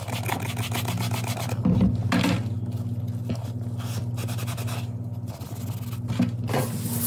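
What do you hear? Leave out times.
Parts of a 1927 Black & Decker drill being cleaned in a stainless steel tray.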